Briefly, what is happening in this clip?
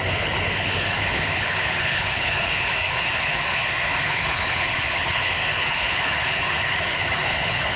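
Airbus A320's twin jet engines running at low power as the airliner taxis close by: a steady high whine over a low rumble.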